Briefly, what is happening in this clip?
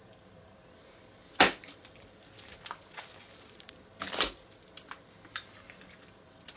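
Clear slime full of Orbeez water beads being patted, stretched and lifted by hand: irregular wet clicks and squishes, a few of them sharper and louder.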